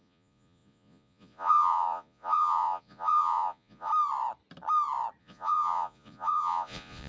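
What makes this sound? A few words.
dove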